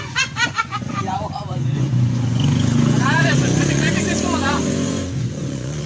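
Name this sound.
motorcycle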